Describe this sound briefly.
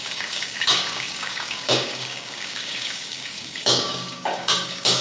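Black peppercorns and hard asafoetida frying in oil in a steel kadai, sizzling steadily. A perforated steel ladle stirs them, giving several sharp clinks and scrapes against the pan, some with a short metallic ring.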